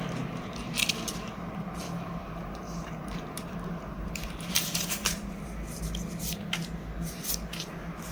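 Hands handling a clear plastic zip pouch in a ring binder, with banknotes and coins: scattered crinkles and small clicks over a steady low background hum.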